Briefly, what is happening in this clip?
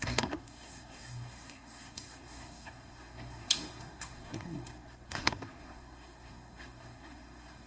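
A person chewing a mouthful of a wrap with the mouth closed, with a few short sharp clicks and smacks spread through the otherwise quiet chewing.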